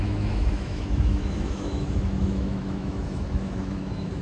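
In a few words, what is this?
traffic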